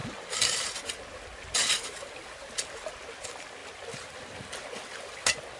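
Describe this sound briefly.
Irregular splashes and sloshes of water over the steady flow of a shallow stream.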